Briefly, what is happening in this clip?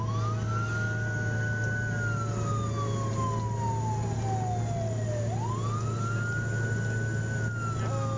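Fire engine siren wailing.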